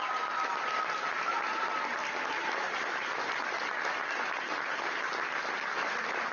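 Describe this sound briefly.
Theatre audience applauding steadily, a dense crackle of clapping hands.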